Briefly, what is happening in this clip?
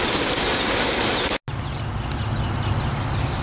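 A steady rushing noise for most of the first two-thirds, cut off suddenly.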